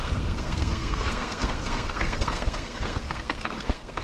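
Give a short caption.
Mountain bike riding over a dirt trail, heard from the handlebars: a steady rumble of tyres and wind on the microphone, with scattered knocks and rattles over rough ground.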